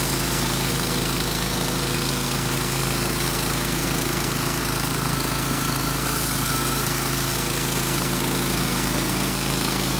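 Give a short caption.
Honda GX390 gas engine of a 4200 PSI pressure washer running steadily, with the steady hiss of high-pressure water spraying from a 20-inch surface cleaner working on concrete.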